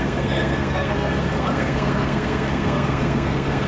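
Helicopter engine and rotor running steadily, heard from inside the cabin as a dense low drone with a constant thin high whine. Faint voices sit on top.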